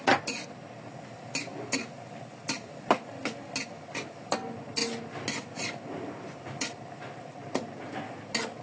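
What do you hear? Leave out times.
Stir-frying in a metal wok.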